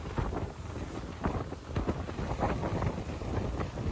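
Wind buffeting the microphone in irregular gusts aboard a moving lake passenger ship.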